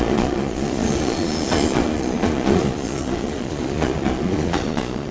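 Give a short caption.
JR Kyushu 787 series electric train rolling into the platform over points, its wheels clacking across rail joints.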